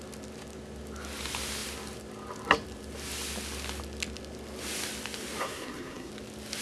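Oliso steam iron pressed down and moved over a cotton pressing cloth on organza: soft hissing swells every second or two as it is pressed and shifted, with a sharp click about two and a half seconds in.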